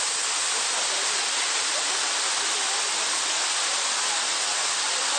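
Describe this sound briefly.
Waterfall pouring down a rock face, a steady rush of falling water and spray, mostly high hiss.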